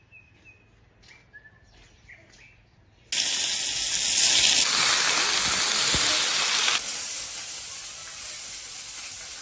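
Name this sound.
frying fish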